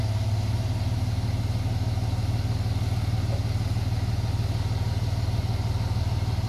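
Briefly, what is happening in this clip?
Heavy diesel engine running steadily with a deep hum.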